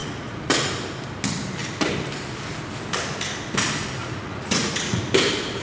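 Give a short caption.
A metal forearm crutch and footsteps tapping on a tiled floor as a person walks.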